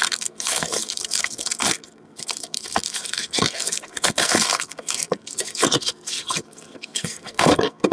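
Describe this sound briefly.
Cellophane shrink wrap being torn and crumpled off a cardboard trading-card box: a run of crackling crinkles and sharp snaps, with the box knocking as it is turned over.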